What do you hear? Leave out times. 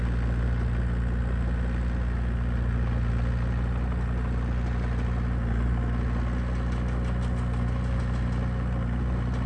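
Heavy diesel engines running steadily, a dump truck's and a small crawler bulldozer's, as the truck raises its bed and tips a load of dirt.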